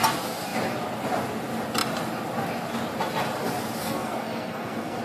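Metal spatula and scraper scraping across a hot teppanyaki griddle, with a few sharp metallic clinks over a steady hiss.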